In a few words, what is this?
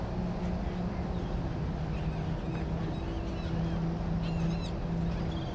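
engine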